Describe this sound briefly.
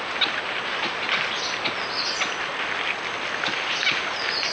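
Dry leaf litter crackling and rustling under a group of foraging white-nosed coatis, over a steady background hiss.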